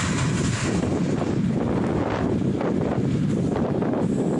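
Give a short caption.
Steady, loud wind rush buffeting the microphone of a camera carried on a bicycle coasting fast downhill on an asphalt road.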